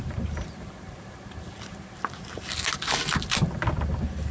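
A cat tearing at the paper of a fusuma sliding door with its teeth and claws: after a quiet start, a run of sharp crackling rips begins about two seconds in.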